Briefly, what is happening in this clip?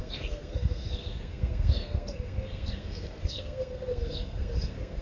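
Small birds chirping in the background.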